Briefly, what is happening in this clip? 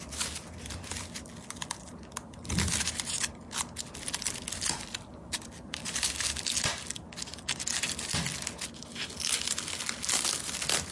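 Plastic bubble mailer and honeycomb kraft paper wrap being cut and torn open by hand, with crinkling and tearing of paper and tape.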